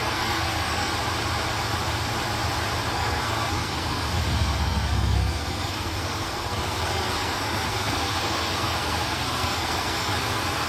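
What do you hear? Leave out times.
Plasser & Theurer 08-32 U ballast tamping machine working on new track.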